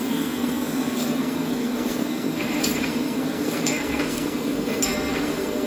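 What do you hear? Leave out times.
Steady low mechanical hum of running machinery in a machine shop.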